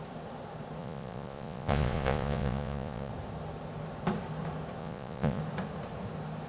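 Fireworks shells bursting at a distance: five sharp bangs that ring out briefly, a loud pair about one and a half seconds in, one more a couple of seconds later and another pair near the end. A steady mechanical hum runs underneath.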